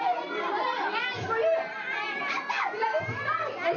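Many young children talking and calling out at once, overlapping voices in a large hall.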